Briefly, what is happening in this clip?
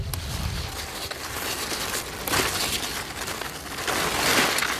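Wind buffeting the microphone in low rumbling gusts.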